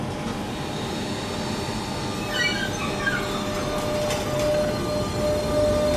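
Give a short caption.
A Renfe Cercanías electric commuter train pulls out along a tightly curved platform. The motor whine rises in pitch as it gathers speed, and the wheels squeal high on the sharp curve.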